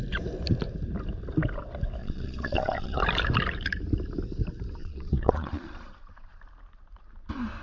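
Water sloshing and gurgling around an underwater camera as a freediver swims up, with scattered clicks and knocks. It quietens about five and a half seconds in, once the camera is at the surface, and a short burst of sound comes near the end.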